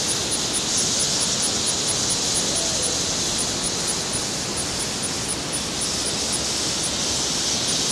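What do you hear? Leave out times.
Outdoor insects calling.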